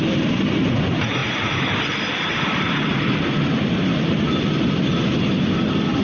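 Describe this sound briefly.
Air-bubble vegetable washing machine running.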